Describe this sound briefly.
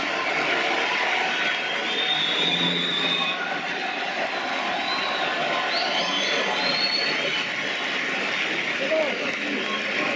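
Crowd in a hall shouting and cheering steadily.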